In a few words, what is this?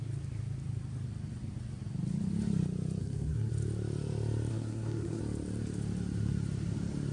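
vehicle engine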